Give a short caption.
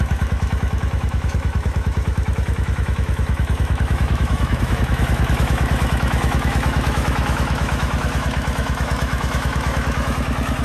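Công nông farm truck's diesel engine chugging with a fast, even beat as it hauls a full bed of soil over rough ground.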